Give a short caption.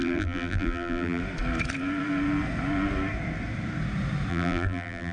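Motocross dirt bike engine heard close up from an onboard camera, revving up and falling back again and again as it is ridden hard round the track.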